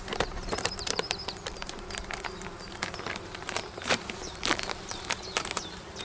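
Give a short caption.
Clear plastic cover foil being peeled off the top bars of a beehive, crackling in many short sharp snaps as it tears loose from the propolis gluing it down.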